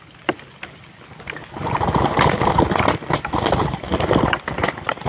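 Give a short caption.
Spotted doves cooing.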